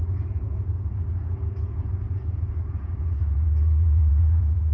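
Union Pacific freight train at a meet: a steady low diesel-and-rail rumble that swells about three to four seconds in, with faint clicks scattered through it.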